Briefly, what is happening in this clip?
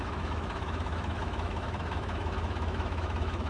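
Punni Tohana 'Grain Cruiser' combine harvester running.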